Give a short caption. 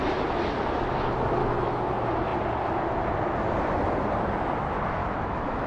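Rolls-Royce Trent 700 jet engines of an Airbus A330-200 airliner coming in low on short final and landing. A loud, steady jet roar with a faint whine under it.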